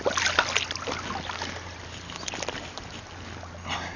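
Shallow water sloshing and splashing around a person wading and moving his arms through it, in a few short splashes, the biggest near the end as he reaches down into the water.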